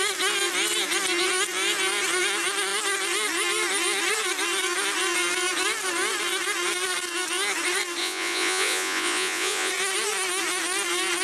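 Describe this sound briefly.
Petrol brush cutter's small engine running at high speed, its pitch wavering up and down as it cuts through dense overgrown grass.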